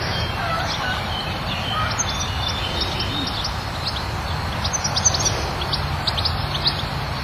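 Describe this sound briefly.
Steady wind on the microphone outdoors.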